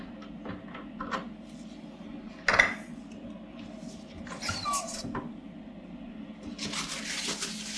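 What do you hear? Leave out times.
The removable stainless-steel bowl, lid and paddle of a Magimix Gelato ice-cream maker being handled.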